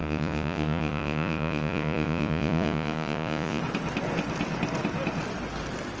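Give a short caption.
Caterpillar excavator's diesel engine running with a fast, even pulsing beat.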